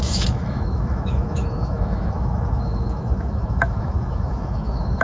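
Low outdoor rumble with a faint, steady high insect chirr. Near the end come two light knocks of wood on a chopping stump, as a log and knife are set up for batoning.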